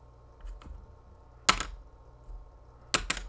Sound effects > Objects / House appliances
OBJWrite-Blue Snowball Microphone, CU Pencil, Drop Nicholas Judy TDC
A pencil dropping.
drop, Blue-Snowball, Blue-brand, foley, pencil